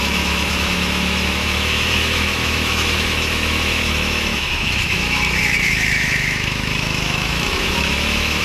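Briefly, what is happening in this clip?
Go-kart engine running continuously while lapping a track.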